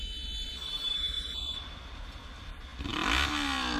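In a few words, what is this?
motor vehicle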